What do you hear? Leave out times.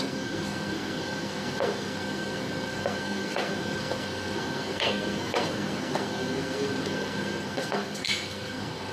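Scattered light clicks and knocks of pickles and a plastic lid going into a clear plastic bowl.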